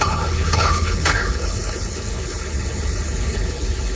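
Steel ladle stirring tomatoes and onions frying in oil in an aluminium pressure cooker, with a few sharp clinks of the ladle against the pot in the first second or so, over a steady sizzle and a low hum.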